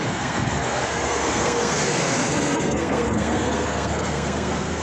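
A car passing close by: its tyre and engine noise swells, is loudest around the middle, and fades toward the end.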